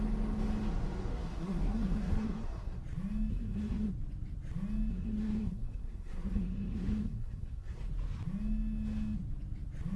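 Mobile phone vibrating on a wooden table for an incoming call: a low, even buzz in pulses of just under a second, about one every 1.2 seconds.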